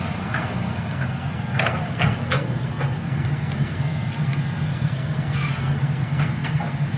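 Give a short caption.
Hitachi EX200 hydraulic excavator's diesel engine running steadily as the machine slews and works its boom.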